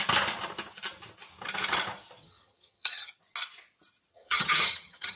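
A silicone spatula stirring and scraping oatmeal cookie dough in a plastic mixing bowl. This is followed by a few sharp clicks and a louder clatter of kitchenware knocking against the bowl near the end.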